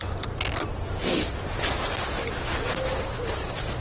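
Small metallic clicks and rattles from a Mamiya RB67 medium-format film camera being handled, with a brief rustle a little over a second in and one sharper click about three seconds in.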